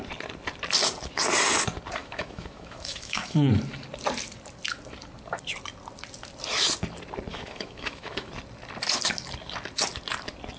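Close-up mouth sounds of a man eating fried noodles by hand: wet chewing and slurping in separate bursts every few seconds. About three seconds in comes a short hum from his voice that falls in pitch.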